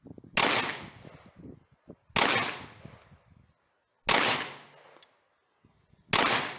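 Four shots from a CZ 75 BD Police 9×19 mm pistol, about two seconds apart, each trailing off in a short echo.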